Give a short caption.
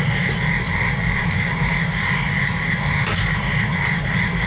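People eating by hand from steel plates, with a few small sharp clicks and taps, over a steady low hum and a pulsing, chirring background chorus.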